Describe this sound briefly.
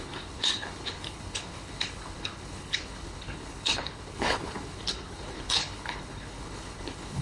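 Close-up chewing of grilled titus (Atlantic mackerel) eaten with the fingers, with many sharp, irregular clicks of mouth sounds and picking at the fish.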